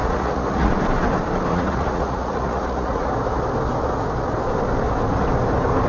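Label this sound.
jet airliner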